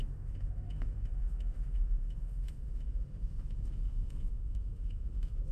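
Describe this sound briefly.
Car cabin rumble from driving on an unpaved dirt road: a steady low drone of engine and tyres.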